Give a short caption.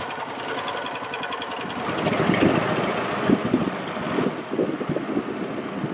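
Small wooden motorboat's engine running steadily as the boat travels.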